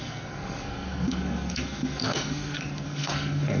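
Pry bar and steel compressor pistons clinking against the aluminium case as the piston and swash-plate assembly of a seized 10-cylinder A/C compressor is levered out. After a quiet first second come a handful of short, sharp metallic clinks.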